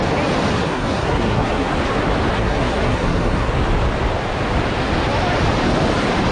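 Rushing whitewater of a river rapid around a raft, a loud steady churn, with wind buffeting the microphone.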